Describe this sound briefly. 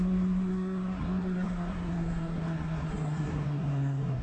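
Racing MINI's engine heard from inside the cabin, running hard the whole time.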